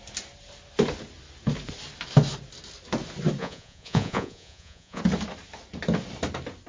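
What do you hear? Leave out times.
Footsteps going down a flight of basement stairs.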